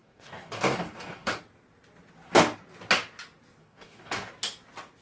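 Hand tools clacking and rattling against each other as they are rummaged through, in several short clusters of sharp knocks.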